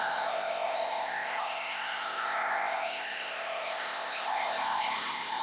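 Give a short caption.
WEN benchtop thickness planer cutting a board.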